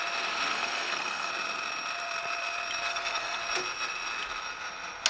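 Metal lathe running with a steady whine and hiss while facing a disc, fading slightly; a sharp click near the end as it is switched off, and the running sound drops away.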